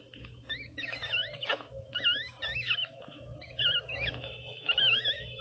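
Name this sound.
puppy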